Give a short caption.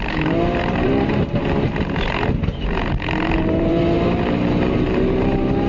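Onboard engine sound of a Bugatti Chiron and a 1400 hp Toyota Supra accelerating flat out at high speed.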